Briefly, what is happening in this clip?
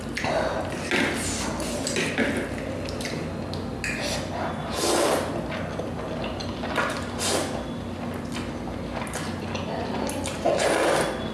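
Close-up eating sounds: a person slurping and chewing forkfuls of spicy instant noodles.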